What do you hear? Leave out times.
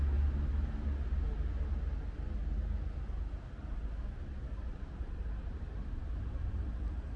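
Road traffic passing on a wet city street: cars and vans going by.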